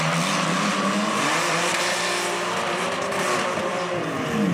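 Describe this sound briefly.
Cadillac ATS-V twin-turbo V6 revving hard in a burnout, its pitch rising and falling, with the hiss of spinning tyres.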